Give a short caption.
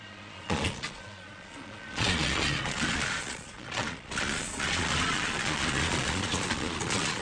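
Scrap metal clattering and banging as it is unloaded from a van, with many sharp knocks over a steady engine hum.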